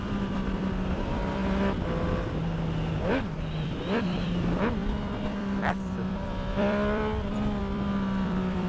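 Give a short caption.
Yamaha MT-09 three-cylinder motorcycle engine running loud as the bike is ridden, its note stepping up and down with throttle and gear changes and holding steady between them, over a low rush of wind on the microphone.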